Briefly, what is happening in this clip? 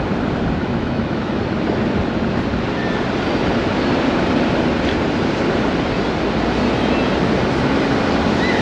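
Ocean surf washing steadily onto a sandy beach, with wind, and a few faint high chirps.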